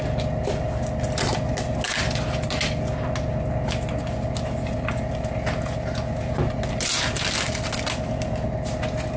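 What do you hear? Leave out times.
Scattered clicks, knocks and clatter of kitchen food prep: containers, lids and utensils handled on a counter, with a few brief scuffling bursts. A steady hum runs underneath.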